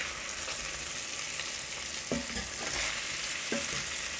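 Meatballs and onion frying in a pan over a low flame: a faint, steady sizzle.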